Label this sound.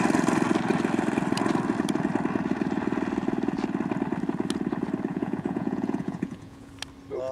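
model airplane engine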